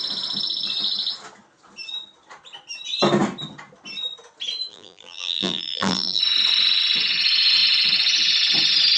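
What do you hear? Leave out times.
Spanish Timbrado canaries singing.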